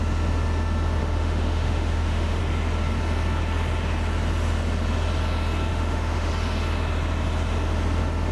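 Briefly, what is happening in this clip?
Boeing 777-200 airliner standing at the gate with its turbine running: a steady whine with a couple of held tones over a constant low rumble.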